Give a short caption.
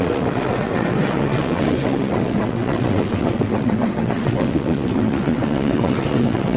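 Double-stack container train's well cars rolling past: a steady rumble of steel wheels on rail, with continuous clickety-clack from the wheels.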